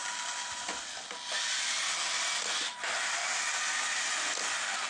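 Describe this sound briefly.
Small DC gear motors of a homemade RC car running with a steady hum and a high whine, driving the wheels over a hard floor.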